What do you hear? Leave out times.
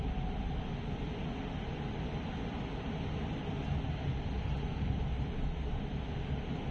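Elevated metro train running at speed, heard from inside the car: a steady rumble of wheels on rail and running gear.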